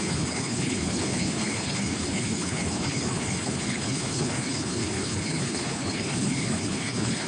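Steady rushing of a river, an even low noise without breaks, with a faint chirp repeating about twice a second over it.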